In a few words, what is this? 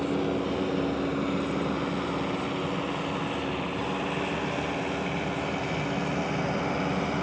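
engine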